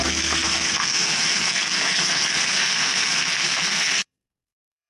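Sturgeon meatballs frying in a skillet of hot oil, a steady sizzle that cuts off suddenly about four seconds in.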